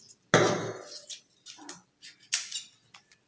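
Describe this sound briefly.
Scissors cutting through paper pattern sheet along a curved line: bursts of crisp paper rustling and cutting noise.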